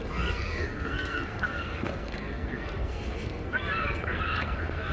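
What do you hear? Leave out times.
Birds calling again and again in short calls throughout, over a steady low background hum.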